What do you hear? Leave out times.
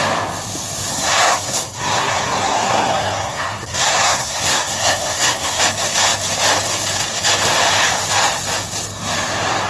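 Dry, coarse sand crushed and crumbled in bare hands and poured back onto a sand pile: a steady gritty crunching and trickling made of many small crunches.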